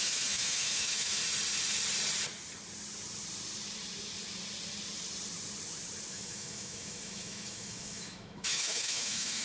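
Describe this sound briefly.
CNC plasma torch cutting steel plate: the plasma arc makes a loud, steady hiss over a low hum.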